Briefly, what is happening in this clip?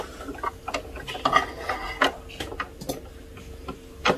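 Scattered light clicks and short rustling stretches from hands working a domestic sewing machine, as threads are drawn through under the presser foot.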